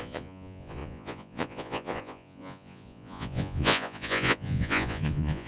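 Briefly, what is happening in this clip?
Scratching and scraping handling noise from the phone being moved and gripped against its microphone.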